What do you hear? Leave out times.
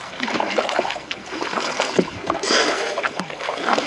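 Kayak paddling: paddle blades dipping and splashing in the water in an uneven rhythm, with several sharp knocks in between.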